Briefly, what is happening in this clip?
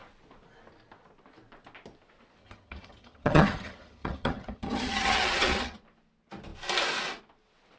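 A metal shovel scraping and clanking against a rusty steel wood stove as ash and debris are cleared out, in a series of separate short bouts.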